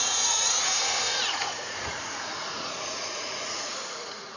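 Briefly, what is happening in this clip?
Hilti cordless plunge track saw with a framing blade cutting through a wooden board along its guide rail, a loud high whine.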